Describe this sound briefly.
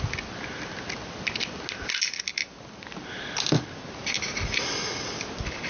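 Screwdriver working a small screw out of a Flip Ultra camcorder's housing: irregular small clicks, taps and scrapes of the metal tool on the screw and the plastic and metal case.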